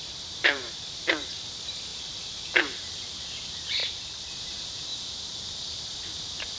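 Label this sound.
insects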